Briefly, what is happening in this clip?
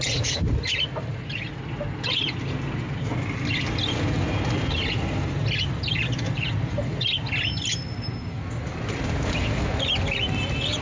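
Budgerigars chirping in many short, scattered calls, over a steady low rumble of movement and handling noise.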